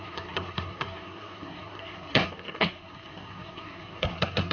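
Wooden spoon stirring ground spices into a simmering pot of mutton and cabbage curry, knocking against the non-stick pot. Two loud knocks come about two seconds in and a quick run of taps near the end.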